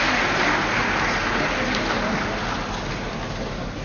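Audience applause, slowly dying away.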